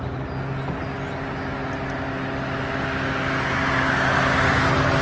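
Road traffic on a bridge: a steady engine hum, with tyre and engine noise growing louder over the last couple of seconds as a vehicle approaches.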